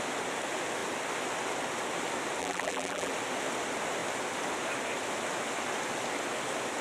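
River rapids rushing steadily: an even, unbroken roar of water.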